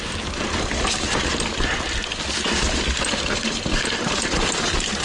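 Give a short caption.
Mongoose Ledge X1 full-suspension mountain bike ridden along a dirt trail: tyres rolling over dirt, leaves and roots under a low rumble, with many irregular clicks and knocks as the bike rattles over bumps.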